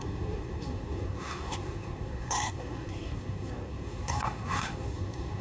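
Kitchen knife slicing small plum tomatoes on a wooden cutting board: a handful of short cuts and taps of the blade on the wood, the sharpest about four and a half seconds in, over a steady low hum.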